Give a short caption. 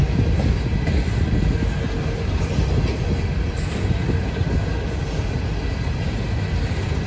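Norfolk Southern open-top coal cars rolling past close by: a steady, loud rumble of steel wheels on rail.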